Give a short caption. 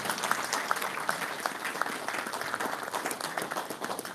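Audience applauding.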